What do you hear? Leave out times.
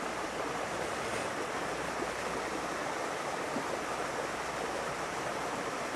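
Small waterfall's steady rush of falling water, an even splashing noise that does not change.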